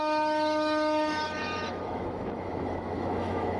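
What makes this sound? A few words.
ship horn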